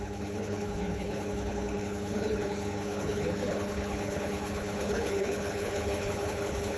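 Steady machine hum of several fixed tones, like an electric motor running, with faint voices underneath.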